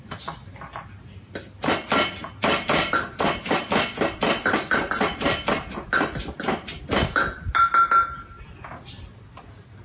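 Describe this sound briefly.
Wooden pestle pounding in a clay mortar, crushing chillies and tomatoes for papaya salad.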